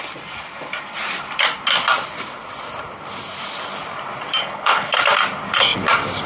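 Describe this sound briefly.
Metal clicks and clinks of wrenches working the hub-motor axle nuts as a 21 mm ratcheting wrench backs them off, coming in short scattered clusters.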